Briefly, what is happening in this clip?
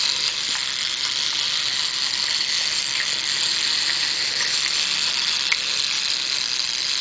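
Wind-up clockwork motor of a small toy magnetic fishing game running steadily, a fast mechanical whirr of its gears turning the fish pond. A few faint plastic clicks sound over it.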